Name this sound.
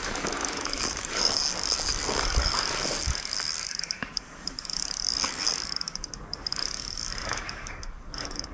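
fishing reel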